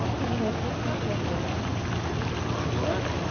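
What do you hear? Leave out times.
Indistinct chatter of many people over a steady background rush.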